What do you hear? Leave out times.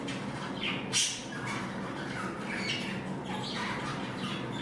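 A flock of budgerigars chattering continuously.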